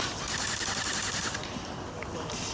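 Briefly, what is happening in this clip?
Airsoft guns firing.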